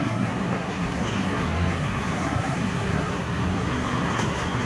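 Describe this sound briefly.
Steady rumble of road traffic noise, with no distinct events standing out.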